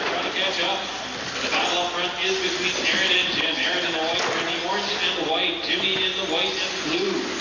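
Indistinct male speech in a large hall, with a steady low hum beneath.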